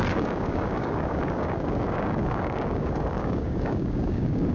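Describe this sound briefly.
Loud, steady wind buffeting the microphone of a bike-mounted camera while riding a road bike at speed.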